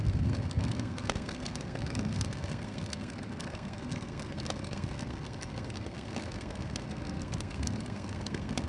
Yonghe, New Taipei City - Thunderstorm
Thunderstorm, Sony ECM-MS907, Sony Hi-MD MZ-RH1